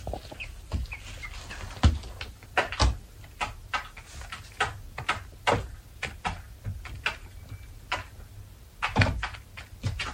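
Young chickens pecking and scratching in wood-shaving bedding: faint, irregular soft clicks and rustles.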